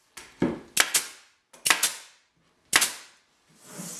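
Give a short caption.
Pneumatic brad nailer firing brads one at a time to fasten molding inside a wooden picture frame: about seven sharp shots at irregular intervals, with a few fainter ones between.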